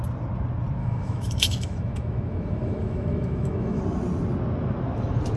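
A car engine idling: a steady low rumble, with a few light clicks over it.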